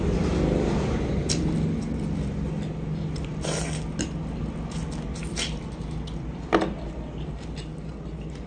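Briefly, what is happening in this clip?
Eating a bowl of noodle soup with chopsticks: scattered clicks of chopsticks against a ceramic bowl, and noodles slurped in short bursts, over a steady low hum.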